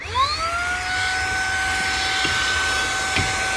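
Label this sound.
drill, vacuum cleaner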